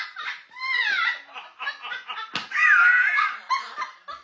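Two people laughing uncontrollably: high-pitched, shrieking, breathless laughter in short bursts, with one sharp smack about two and a half seconds in.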